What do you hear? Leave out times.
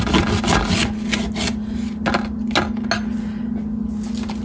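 Kitchen handling sounds.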